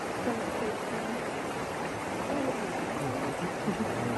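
Steady sound of water flowing through a hot spring pool, with faint voices talking underneath.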